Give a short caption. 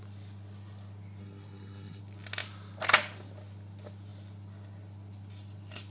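Glossy pages of a large art catalogue being turned by hand: a few short paper flicks and rustles.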